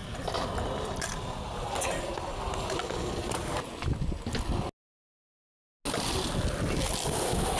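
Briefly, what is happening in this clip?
Stunt scooter wheels rolling on concrete and asphalt, with sharp clattering knocks from the deck and landings.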